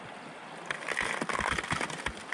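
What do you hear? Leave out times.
River water flowing steadily under the ice and through open holes, a soft even rush.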